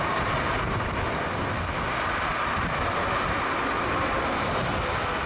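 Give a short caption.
Jet engines of a Boeing 787 airliner rolling down the runway after landing.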